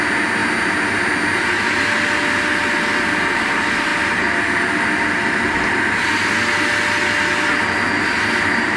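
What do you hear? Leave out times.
Canister vacuum cleaner running steadily, a constant rush of air with a faint motor whine, its hose being drawn over a dog's coat.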